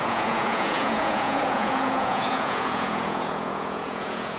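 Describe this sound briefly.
Busy road traffic with heavy trucks and motorcycles passing one after another.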